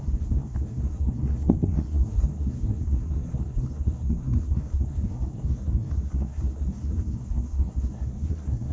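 Steady low rumble of a boat under way on a river, mixed with wind buffeting the microphone.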